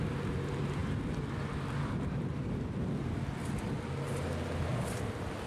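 Steady outdoor noise of rain and road traffic, with a low steady hum underneath.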